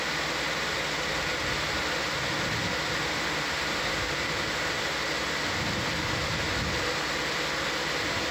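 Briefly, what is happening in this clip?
Steady background hiss with a faint electrical hum from the dive's control-room audio feed.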